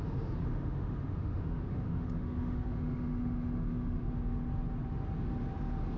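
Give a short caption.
2024 Audi A3 Sportback with its 1.5 TFSI turbo four-cylinder petrol engine, driving at speed on the motorway: a steady, even rumble of tyre, wind and engine noise.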